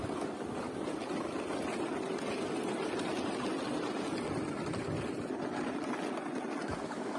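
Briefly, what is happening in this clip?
A train of plastic toy trucks rolling over a bumpy dirt path, its wheels making a steady rolling noise.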